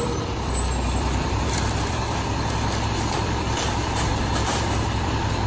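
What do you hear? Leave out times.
Rear-load garbage truck working its packer.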